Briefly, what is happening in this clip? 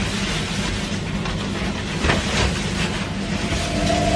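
Scrubbing a stainless steel sink drainboard with a soapy scrubbing pad: continuous rough rubbing with a few sharper scrapes.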